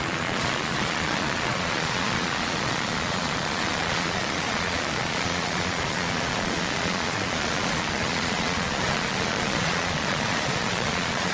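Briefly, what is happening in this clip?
Water rushing steadily out of the sluice openings at the foot of a canal lock gate and churning into the pool below.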